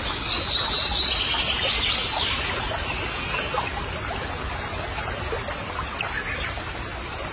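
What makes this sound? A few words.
birds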